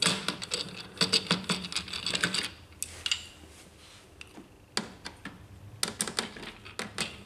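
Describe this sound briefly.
A screwdriver backing two screws out of a Brother HL-1110 laser printer's high-voltage circuit board and frame.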